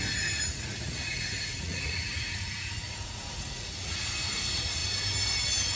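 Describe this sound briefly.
Freight cars rolling past on the rails: a steady low rumble of wheels with a thin, high wheel squeal running over it and a few clanks.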